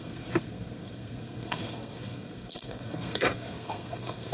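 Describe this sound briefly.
Scattered rustles and clicks of hands fastening a poly burlap mesh petal to a plastic canvas cross frame.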